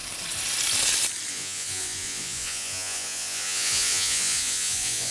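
Salted monkfish pieces sizzling and frying in hot oil in a frying pan, a steady high hiss that swells louder for about a second near the start and again later.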